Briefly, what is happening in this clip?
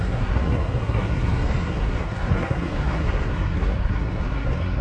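PGO Tigra 150 scooter running at road speed, with heavy wind rush on the handlebar-mounted microphone. The engine note rises and falls a few times.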